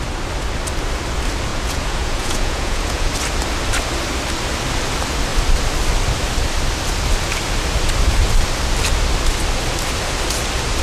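Wind buffeting a GoPro's microphone: a steady rushing hiss with an uneven, gusting low rumble, and a few faint clicks scattered through it.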